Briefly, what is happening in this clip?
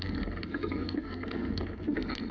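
Bicycle rolling slowly over a rough dirt trail: a steady low rumble of tyres and mount vibration, with frequent small rattles and knocks.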